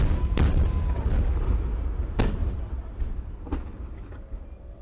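Aerial firework shells bursting: a loud boom right at the start, then three more booms in the next four seconds and a faint one near the end, with a low rolling rumble of echo between them that slowly dies away.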